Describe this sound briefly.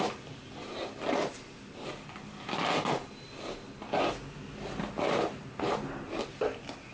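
Hairbrush strokes through long hair.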